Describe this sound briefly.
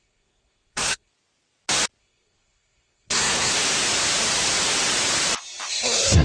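White-noise static hiss.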